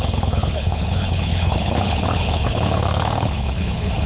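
Harley-Davidson Forty-Eight Sportster's 1200 cc V-twin engine running steadily and low-pitched as the bike rolls slowly through traffic, heard from the rider's seat over busy street noise.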